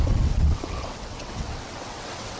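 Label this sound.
wind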